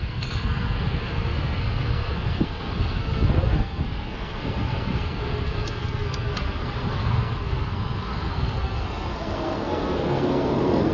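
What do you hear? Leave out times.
Steady low rumble of a road vehicle on the move.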